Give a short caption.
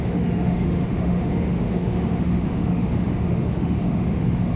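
An engine idling steadily: a constant low hum that holds one speed and level throughout.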